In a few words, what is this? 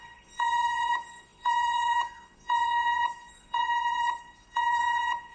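level crossing alarm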